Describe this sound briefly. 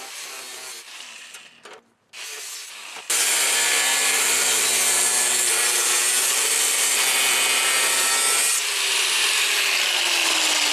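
Cutoff wheel cutting through the spot welds in the sheet steel of a 1935 Ford truck firewall.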